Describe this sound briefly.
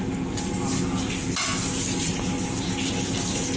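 A metal spoon clinking against a ceramic plate and tapping on a flat griddle while beaten egg is scooped and spread onto parathas.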